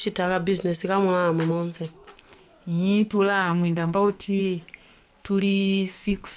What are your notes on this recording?
Eunice Mwinde interviews a member of a VSnL group in Chinonge Ward (VSnL = Village Saving and Lending). They speak in the local language, ChiTonga. The woman describes the formation of a group of 6 women in 2014. The group entertains a collective project of sewing uniforms and then also included sewing African attire from fashion fabrics. Eunice asks her to describe how they share their work in the group and the benefits the women got from their business. Eunice enquires about the training they received via Zubo workshops to built up their business. The woman describes. a recording from the radio project "Women documenting women stories" with Zubo Trust. Zubo Trust is a women’s organization in Binga Zimbabwe bringing women together for self-empowerment.